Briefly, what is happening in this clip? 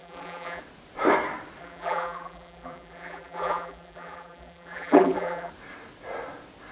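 Hard, rhythmic breathing of a man doing kettlebell snatches with a 28 kg bell.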